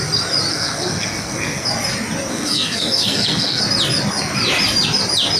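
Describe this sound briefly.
Small birds chirping: rapid series of short, high, down-slurred chirps with brief pauses between series, faint throughout.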